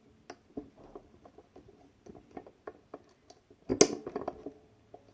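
Small metal clicks and taps as snap-button parts and dies are handled on a bench-top hand press. About three and a half seconds in comes one sharp metal clack, with a brief rattle of smaller clicks after it, as the press is struck down to set a snap.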